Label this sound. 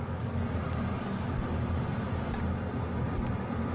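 forging hammer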